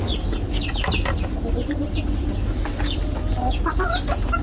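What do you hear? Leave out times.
Farmyard poultry in the background: hens clucking now and then, with many short, high, falling chirps scattered throughout over a steady low hum.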